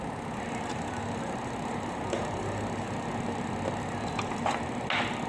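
Sharp clicks of a laptop cooling fan and heatsink assembly being handled: one click about halfway through, then a quick pair and a louder click near the end, over a steady background hum.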